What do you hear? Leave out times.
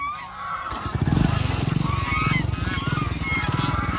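A flock of domestic ducks feeding on scattered grain, calling over one another in a busy chorus of short honking quacks.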